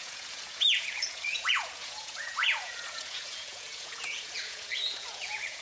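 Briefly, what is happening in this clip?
Water trickling steadily down a small rock waterfall, with many short, sharp bird whistles and chirps scattered over it, each sliding up or down in pitch.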